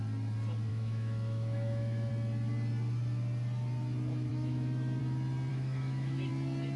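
Edgeperformance EPeX300Ti engine running under load on an engine dyno during a power sweep, its revs climbing steadily from about 6,400 to 7,900 rpm so its note rises slowly in pitch. It is heard from the control room through the test cell's window.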